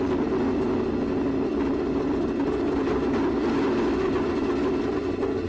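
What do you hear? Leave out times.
Steady rocket roar picked up by an onboard camera on the Space Shuttle Endeavour's launch stack as a solid rocket booster separates and falls away.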